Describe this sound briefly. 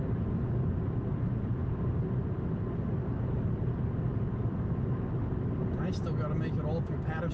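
Steady drone of a car driving at speed, heard from inside the cabin: engine and tyre noise with a low hum, holding an even level throughout.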